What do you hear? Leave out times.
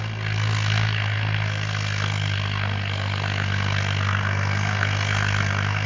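Indo Farm diesel tractor engine running steadily under load while pulling a disc harrow, a low even drone that grows steadily louder as the tractor comes closer.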